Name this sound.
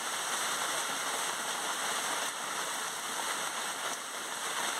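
rain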